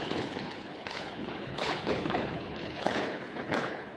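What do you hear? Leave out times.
Fireworks and firecrackers going off all around in a constant barrage of overlapping bangs and cracks.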